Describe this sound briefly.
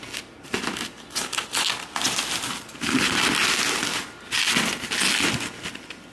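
Bubble wrap and plastic packing crinkling and rustling as it is cut open with scissors and pulled back, in irregular bursts with sharp clicks.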